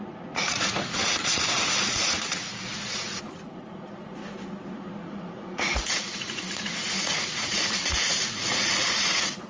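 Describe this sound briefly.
Aluminum MIG welding arc from a Miller Spoolmate 100 spool gun on a Millermatic 140 running 5356 wire.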